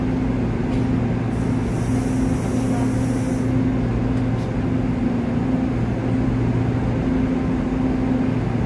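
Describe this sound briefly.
Korail commuter electric multiple unit standing at the platform, its equipment giving a steady low electric hum.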